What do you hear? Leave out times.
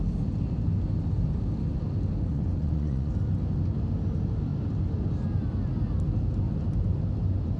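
Airliner jet engines at take-off thrust, heard from inside the cabin during the take-off roll: a loud, steady low rumble.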